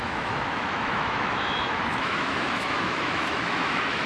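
Steady wind rushing over the microphone, with a heavy, fluttering rumble underneath.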